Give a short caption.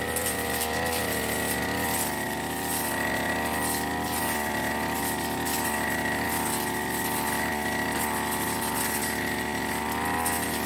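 Backpack brush cutter's engine running steadily at high speed, its pitch wavering slightly as the spinning blade cuts through grass and saplings, with frequent short ticks of stems and debris being struck.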